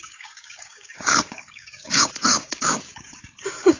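Shallow stream water around bare feet standing in it: a faint trickle with four or five short splashes and drips from about a second in.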